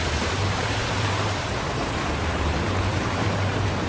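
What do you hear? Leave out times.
Ocean surf washing up a sandy beach: a steady rushing hiss that swells and eases, over a low rumble.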